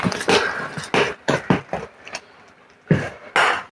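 A utensil knocking and clinking against a steel pot of dosa batter as the batter is stirred: a quick irregular run of short taps, a short pause, then two louder knocks near the end.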